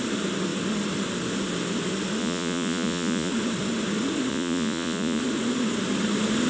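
Backpacking gas stove burning under a lidded pot of water: a steady roar with a low hum that wavers in pitch.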